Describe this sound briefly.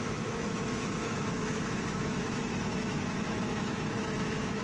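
A mini copper wire granulator running steadily, a dense mechanical noise from its electric motor and cutter as it chops scrap cable into granules.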